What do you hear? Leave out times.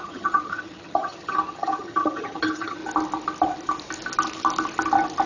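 Water running from a tap and splashing, with a steady patter of drips.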